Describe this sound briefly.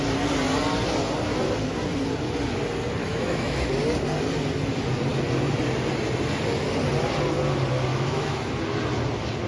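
Several dirt-track race cars' engines running together as the cars circle the oval, the engine notes rising and falling.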